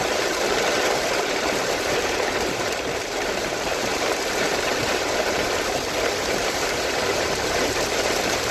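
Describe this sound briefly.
Heavy rain pelting a moving car's roof and windshield, mixed with tyre spray on the flooded highway: a dense, steady hiss heard from inside the cabin.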